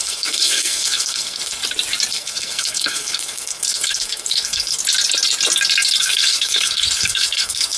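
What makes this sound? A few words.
frying oil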